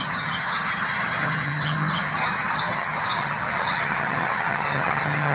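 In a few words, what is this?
bird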